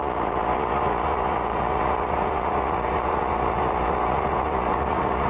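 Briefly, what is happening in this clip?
Paramotor engine and propeller running steadily at cruise power.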